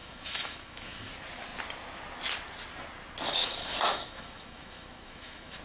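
Netting twine being drawn through and pulled tight with a netting needle while it is knotted onto a float rope: faint, scattered rustles and scrapes, with a sharper swish about three and a half seconds in.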